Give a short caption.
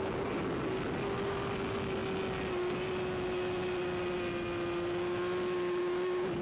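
BMW S1000RR inline-four superbike engine running hard, heard from a camera mounted on the bike.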